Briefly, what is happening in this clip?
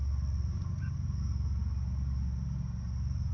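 Steady high-pitched trill of an insect chorus, over a continuous low rumble.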